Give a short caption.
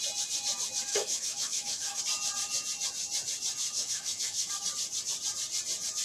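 Palms rubbed together vigorously to warm them.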